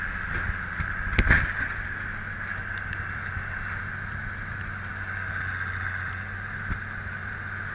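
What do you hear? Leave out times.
Link-Belt track excavator running with a steady engine drone and whine while it tears down a wooden house.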